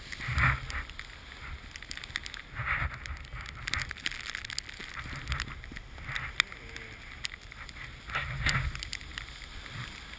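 Snowboard sliding and scraping over snow, in swishes every second or two as the board turns, with low rumble and scattered small clicks.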